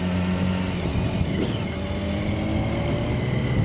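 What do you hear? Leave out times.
Sport motorcycle engine heard from the rider's seat, revs rising as it pulls away.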